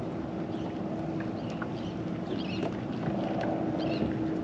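A steady low hum, typical of a boat motor running, over light wind noise, with a few faint chirps and clicks.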